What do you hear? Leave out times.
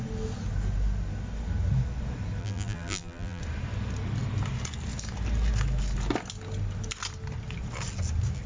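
Clear plastic wrap on a small cardboard box being slit with a utility knife and peeled off by hand, crinkling and crackling, with low handling thumps.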